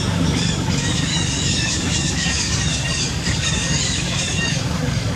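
Infant long-tailed macaque squealing: a run of short, high-pitched cries that rise and fall, several a second, over a steady low hum.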